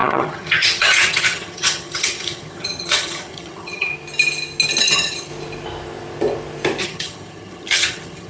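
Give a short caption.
Kitchen knife cutting bell peppers on a wooden cutting board, with scattered knocks, clinks and crisp rustles as the halves are handled and their cores and seeds are pulled out and dropped onto a ceramic plate.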